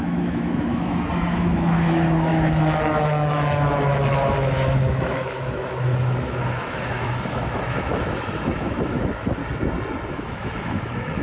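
Piston engines and propellers of three aerobatic biplanes flying past in formation. Their drone falls steadily in pitch as they go by, then gives way to a rougher, fainter rumble in the second half.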